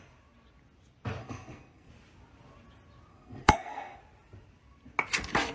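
A cork popping out of a glass bottle with a single sharp pop, followed near the end by a short cluster of louder, sharp noises.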